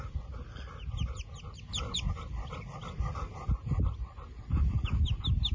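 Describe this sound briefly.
A Golden Labrador panting, while a brood of ducklings peep in quick runs of high chirps around it.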